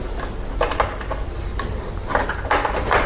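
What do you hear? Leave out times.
Scattered sharp clicks and light plastic knocks as DDR3 ECC memory modules are handled and pushed into a server motherboard's DIMM slots, in small clusters.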